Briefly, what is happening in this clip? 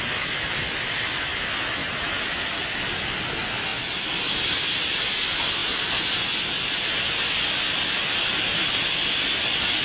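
Typhoon wind and heavy rain: a loud, steady rush of storm noise.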